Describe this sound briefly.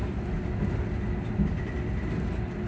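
Volvo B9R coach's engine cooling fan running: a steady loud drone with a constant whine over a low rumble, heard from inside the passenger cabin.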